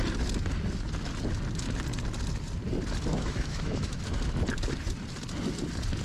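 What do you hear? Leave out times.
Mountain bike rolling along a dirt trail: a steady rumble of knobby tyres on the ground, with a constant run of small knocks and rattles from the bike jolting over bumps. The rumble eases off briefly a few times.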